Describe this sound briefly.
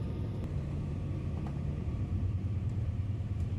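Steady low rumble of a city bus in motion, heard from inside the cabin: engine and tyres on wet road.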